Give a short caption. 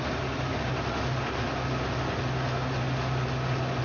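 Mobile crane's diesel engine droning steadily with road and wind noise, heard from inside the cab while driving at highway speed.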